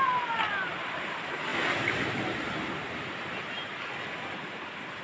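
Waves breaking and washing up over a pebble beach. Right at the start, a short high call that falls in pitch sounds over the surf.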